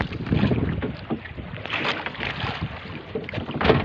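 Wind buffeting the microphone and water sloshing against the hull of a small outrigger boat (bangka) on choppy sea, with a few light knocks.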